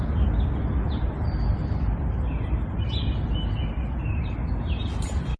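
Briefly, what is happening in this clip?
Outdoor background.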